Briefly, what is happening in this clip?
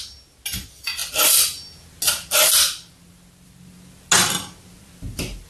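A kitchen knife drawn again and again through a Bavarian Edge pull-through knife sharpener: a run of short, sharp metallic scraping strokes.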